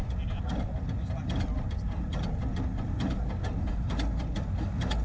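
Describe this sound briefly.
Coal-fired Crown 4-4-0 24-inch-gauge steam locomotive running along the track: a steady low rumble with many quick, sharp clicks.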